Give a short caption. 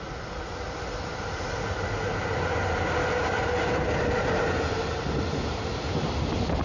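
EF66 electric locomotive hauling a container freight train through the station at speed.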